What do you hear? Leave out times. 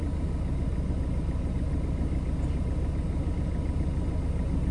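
Car engine idling, heard from inside the cabin: a steady low rumble.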